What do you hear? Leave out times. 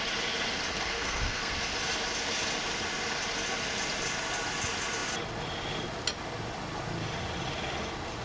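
Wood lathe running with a steady motor hum while a hand chisel cuts into the spinning wooden handle, a hissing scrape as shavings come off.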